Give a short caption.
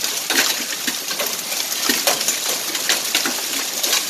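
Hailstones pelting a concrete pad and plastic wheeled trash bins: a dense, irregular patter of sharp clicks and taps over the steady hiss of falling rain.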